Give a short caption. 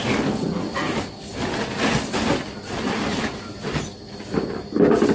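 Handling a sack of chicken feed: irregular rustling of the sack and the feed as it is scooped into a plastic bucket.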